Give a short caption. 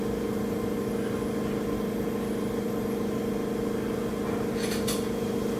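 Steady low mechanical or electrical hum.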